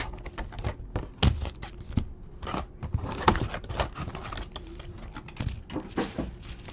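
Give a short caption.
Foil wrappers of Panini NBA Hoops basketball card packs crinkling and tearing as the packs are ripped open and emptied by hand, in irregular bursts one after another.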